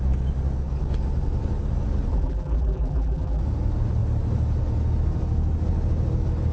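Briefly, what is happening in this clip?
Semi truck's diesel engine and road noise heard from inside the cab: a loud, steady low drone as the truck drives at highway speed.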